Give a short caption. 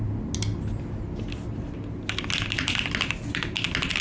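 Typing on a PC Bakeneko65 mechanical keyboard with a POM plate, gummy o-ring mount and broken-in, lubed Whipped Cream linear switches under Cherry-profile keycaps.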